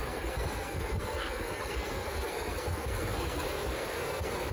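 Fast river water rushing steadily past the logs, with wind gusting on the microphone in low rumbles.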